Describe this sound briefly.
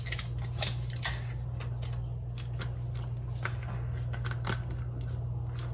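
A plastic-capped container of ground sage being opened and handled: a string of sharp clicks and crinkles.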